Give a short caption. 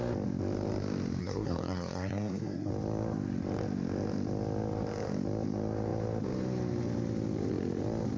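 Pit bike engines, single-cylinder four-strokes, running on board while riding a bumpy dirt track, revving up and down with throttle and gear changes.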